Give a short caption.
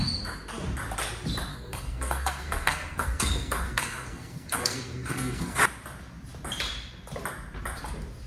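Table tennis rallies: the plastic ball clicking back and forth off the paddles and the table in quick runs of strokes, with short pauses between points.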